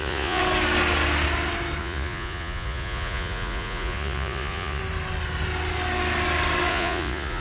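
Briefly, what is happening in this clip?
KDS Innova 550 electric RC helicopter in flight, its motor and gears whining steadily over the thrum of its short 520 mm main rotor blades.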